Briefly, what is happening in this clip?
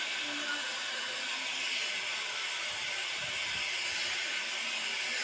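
Handheld hair dryer blowing steadily on hair, a constant airy hiss.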